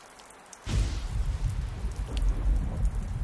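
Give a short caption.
Heavy rain falling steadily.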